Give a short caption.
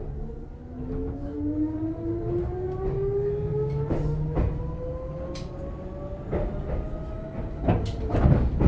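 Meitetsu 6000-series electric train pulling away from a standstill.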